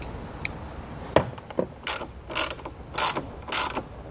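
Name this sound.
ratchet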